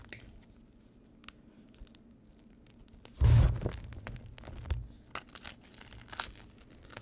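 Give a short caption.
Hands squeezing and crumbling chunky gym chalk powder, with soft crackling and crunching as the chunks break apart.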